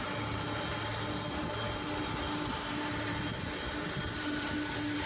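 Jet airliner's engines running as it rolls along the runway: a steady rushing noise with a steady hum and high whine, starting abruptly after a brief dropout.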